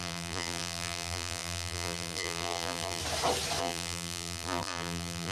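Brinjal and tamarind gravy sizzling in a pan while a metal spoon stirs it, with several sharp knocks and scrapes of the spoon against the pan, the loudest knock about four and a half seconds in.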